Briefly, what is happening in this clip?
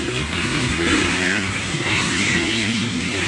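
Several MX2-class motocross bikes run on the track, their engines revving up and down again and again as the pitch rises and falls.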